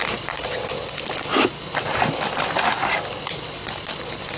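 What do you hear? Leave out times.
Foil wrapper of a pre-cut Pokémon card booster pack crinkling in irregular crackles as hands work it open and pull the cards out.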